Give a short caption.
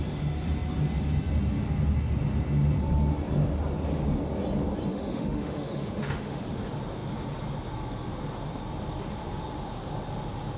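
Berlin U-Bahn IK18 train running, heard from inside the passenger car: a steady rumble of wheels on rails with a faint whine of the traction motors that slides in pitch.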